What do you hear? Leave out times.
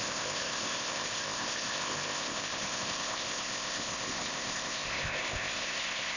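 Irrigation water gushing from a plastic pipe into a woven bamboo basket, churning and splashing in a steady, unbroken rush.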